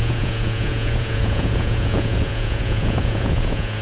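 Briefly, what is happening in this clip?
Small boat's outboard motor running under way, a steady low drone with rushing water and wind on the microphone.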